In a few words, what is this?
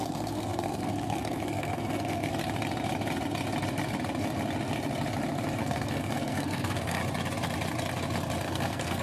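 race car engine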